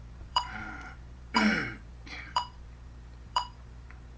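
Metronome ticking steadily at about one beat a second, each tick a short bright click. About a second in, a man clears his throat, with a falling sound near the two-second mark.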